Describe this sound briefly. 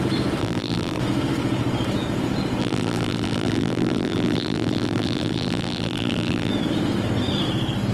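Small birds chirping in many short, repeated high calls.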